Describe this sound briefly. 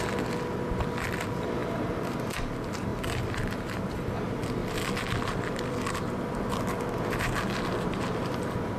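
A metal spoon scraping the seeds and stringy pulp out of a halved pumpkin: irregular scrapes, clicks and wet crunches.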